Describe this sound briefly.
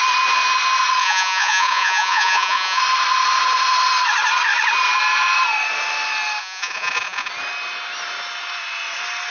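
Sped-up sound of a rail track tamper and ballast regulator at work, their diesel engines and hydraulics turned into a high, buzzing whine.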